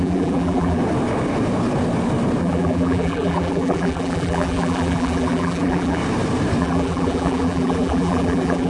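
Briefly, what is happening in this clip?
Train running steadily at speed, heard from inside a carriage: a loud, even rumble and rattle of the wheels on the track, with a steady low hum underneath.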